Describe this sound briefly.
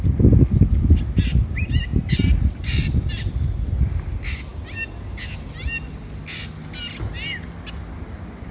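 A bird calling over and over, harsh sharp calls mixed with short chirps that rise and fall.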